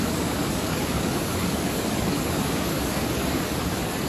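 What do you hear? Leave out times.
Fast river water rushing through weir sluices and breaking over a standing wave as whitewater.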